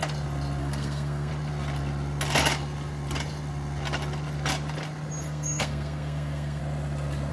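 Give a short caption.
Kubota mini excavator's diesel engine running steadily under hydraulic load, with scattered sharp clacks and snaps as its steel rake attachment drags and piles brush and branches.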